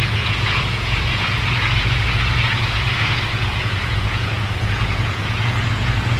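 A steady, low machine-like rumble with an even hiss over it, without a break.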